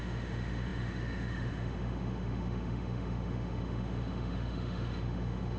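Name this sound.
linear actuator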